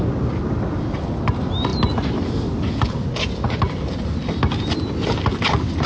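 A basketball bouncing and players' footsteps on an outdoor asphalt court: sharp, irregular knocks roughly once a second from about a second in, over a steady low outdoor rumble.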